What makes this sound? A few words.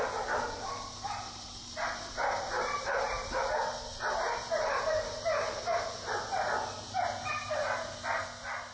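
dog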